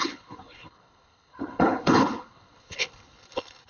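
Handling noise close to a headset microphone: a few short rustles and bumps, the loudest pair about one and a half seconds in, then a faint click about two and a half seconds in.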